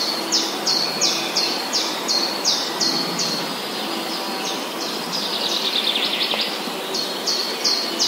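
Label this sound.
bird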